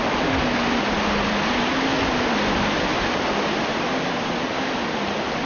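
Fast river rapids rushing steadily over rocks, a constant hiss of whitewater. A faint, low wavering tone runs underneath.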